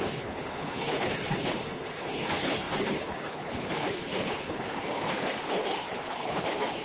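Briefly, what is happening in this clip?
Container wagons of a JR Freight train rolling past close by at speed: a steady loud rolling noise with a repeated clickety-clack as the wheel sets cross rail joints.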